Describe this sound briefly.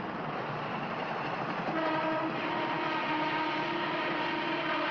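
Express train running at speed with its horn sounding over the rush of the train.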